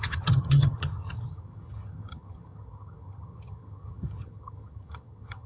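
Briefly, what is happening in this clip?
Computer keyboard typing in short irregular bursts.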